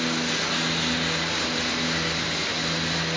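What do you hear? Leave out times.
Orbital sander running against a car body panel, a steady sanding noise with a low hum beneath it.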